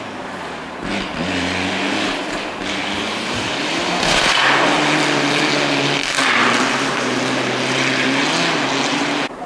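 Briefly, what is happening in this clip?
Rally car engines at hard throttle on a snowy gravel stage, pitch climbing and dropping with gear changes.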